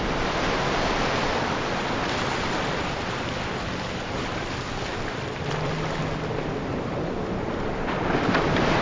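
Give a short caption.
Small ocean waves breaking and washing up over wet sand between rocks, the wash swelling and fading several times.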